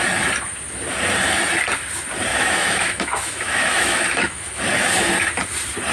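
Hand milking a cow into a plastic bucket: milk squirting from the teats into foamy milk, a rhythmic swishing that repeats a little slower than once a second.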